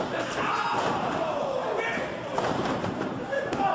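Wrestling ring action: bodies slamming and thudding onto the ring canvas, with voices yelling over the impacts and one drawn-out yell falling in pitch about a second in.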